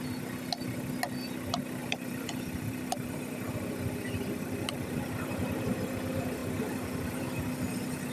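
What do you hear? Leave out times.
Air compressor running steadily with a constant hum while a truck tyre's inner tube is inflated through an air hose.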